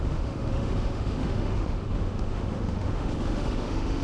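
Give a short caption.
Yamaha XT 660 Z Ténéré's single-cylinder four-stroke engine running while the motorcycle is ridden at road speed, with heavy wind rumble on the bike-mounted microphone. The engine note rises and falls a few times with the throttle.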